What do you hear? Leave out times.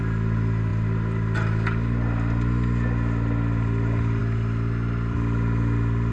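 Old John Deere lawn tractor's engine running steadily under load while pushing snow with its front blade, its pitch dipping slightly now and then.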